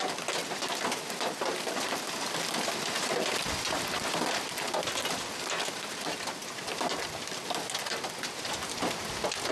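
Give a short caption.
Hailstones up to 2.5 cm across, with heavy rain, pelting clay roof tiles and a garden lawn: a dense, continuous clatter of sharp ticks over a steady hiss of rain.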